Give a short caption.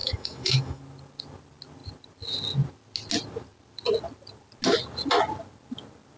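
Small plastic clicks and taps as a microwave oven's door-interlock microswitch and its wire terminal are handled and pressed into the plastic latch bracket.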